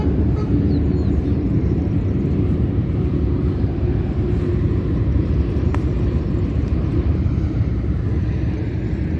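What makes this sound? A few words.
ambient noise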